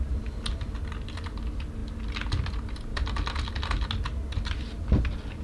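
Typing on a computer keyboard: quick, irregular keystrokes, with one louder keystroke about four and a half seconds in.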